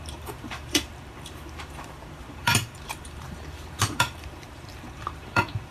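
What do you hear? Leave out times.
Metal spoons and forks clinking and scraping against plates and a glass serving dish while people eat, with scattered sharp clinks.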